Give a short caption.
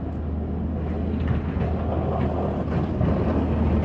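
Diesel engine of a road grader with a front plow working a snow-covered street: a steady low drone, with the engine and plowing noise growing louder as it approaches.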